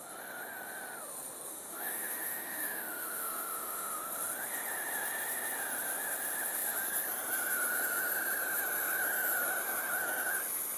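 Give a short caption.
Oxy-fuel cutting torch lit and burning with a loud, steady hiss.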